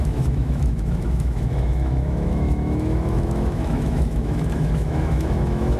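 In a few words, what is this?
car engine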